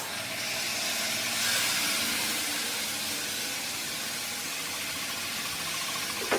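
Marble slab polishing machines running steadily with a hiss. Two sharp knocks near the end.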